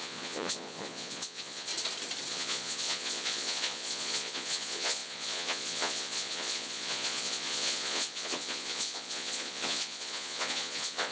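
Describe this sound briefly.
Hail and rain pelting a garden's grass, paving slabs and shrubs: a dense, steady hiss made up of countless small hard ticks.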